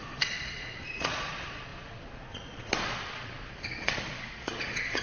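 Badminton rally: rackets striking the shuttlecock in sharp cracks, several about a second apart, with short squeaks of shoes on the court floor.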